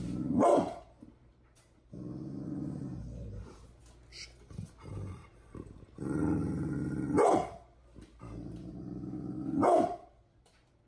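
Brindle American pit bull terrier growling in long, low rumbles, three of which break into a single sharp bark: about half a second in, about two-thirds of the way through, and near the end. It is a warning at something seen outside the window.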